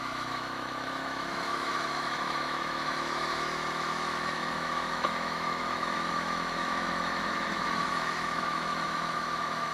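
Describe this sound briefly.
Quad bike engine heard up close, running steadily at low revs.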